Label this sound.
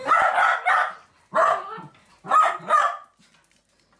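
dog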